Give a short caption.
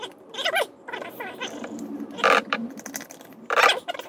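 Knocks and clatter of jars, a scoop and a plastic milk jug being handled and set down on a kitchen counter.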